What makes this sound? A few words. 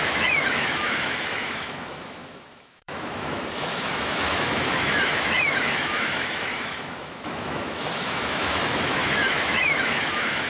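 ocean waves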